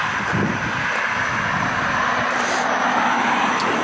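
Motor vehicle noise: a steady rushing sound that swells slowly.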